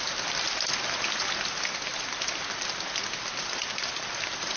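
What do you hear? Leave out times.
Steady rain falling into a puddle, with many distinct drop splashes.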